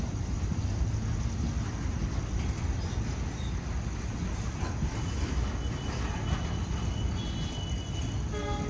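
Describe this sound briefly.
Indian Railways goods train's wagons rolling slowly past: a steady low rumble of wheels on the rails.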